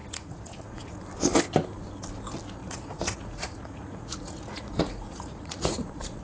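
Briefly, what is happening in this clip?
Close-up eating sounds: chewing and biting into chicken curry and rice eaten by hand, with a scatter of short sharp clicks.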